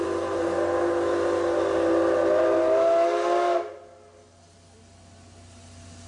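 Steam whistle of the JNR Class C61 steam locomotive C61 20 sounding one long departure blast of several tones at once, about four seconds long, which cuts off sharply. A much quieter steady hiss follows as the locomotive pulls out.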